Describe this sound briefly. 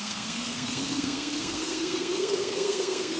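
Steady rain falling.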